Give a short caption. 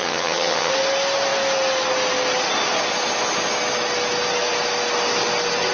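Magnetic-base drill cutting holes in a steel plate: a steady motor whine with a slight waver over the hiss of the cutter in the metal.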